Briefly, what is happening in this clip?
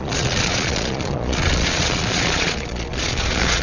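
Thin 3 mil plastic sheeting crinkling and flapping in gusty wind, in irregular surges, with wind rumbling on the microphone.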